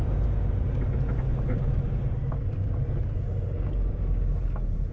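Semi truck's diesel engine running with a steady low rumble, heard from inside the cab as the tractor rolls slowly, with a few faint ticks.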